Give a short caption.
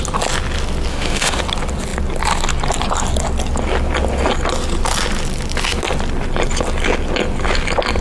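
Close-miked chewing and biting of a soft breadstick dipped in alfredo and marinara sauce.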